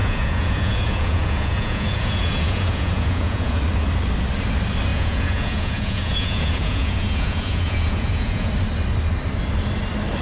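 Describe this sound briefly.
Double-stack intermodal freight train of container well cars rolling past at close range: a steady rumble of steel wheels on rail, with brief high-pitched wheel squeals now and then.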